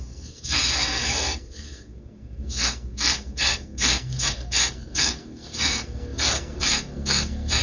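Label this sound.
spray can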